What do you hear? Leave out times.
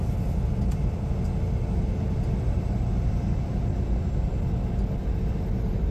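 Semi-truck running steadily down the road: a constant low engine and road rumble with a faint steady hum above it.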